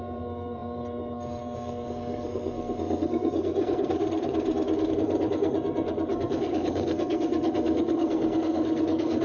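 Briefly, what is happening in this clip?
Vevor mini metal lathe running with a steady motor and gear whine while turning down a small nitro engine cylinder sleeve.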